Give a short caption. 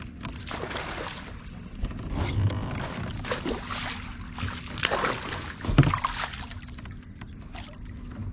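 A hooked bass thrashing and splashing at the water's surface beside a kayak while it is played on the rod.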